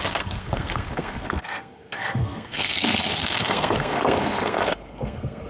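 A car tyre rolling slowly over gritty asphalt and crushing objects in its path, with crackling and crunching. It comes in separate takes that cut off suddenly, the loudest from about two and a half to four and a half seconds in.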